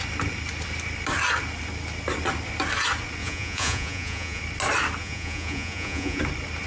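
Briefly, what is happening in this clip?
Metal spoon stirring shrimp and mussels in a frying pan, with irregular scrapes and clinks of spoon and shells against the pan.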